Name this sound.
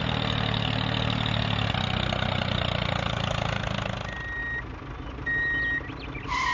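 tractor engine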